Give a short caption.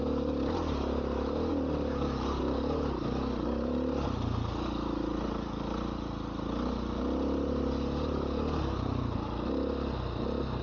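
Dirt bike engine running while riding, the revs rising and falling as the throttle opens and closes.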